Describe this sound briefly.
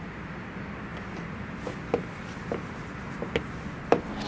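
Light knocks and clicks of a café's glass door and hanging sign being handled.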